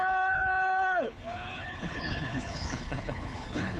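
A man's long, loud yell held on one pitch, cutting off about a second in, followed by a shorter, higher call, over the low rumble of a spinning fairground ride.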